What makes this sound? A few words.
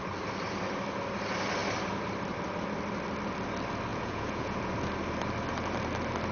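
truck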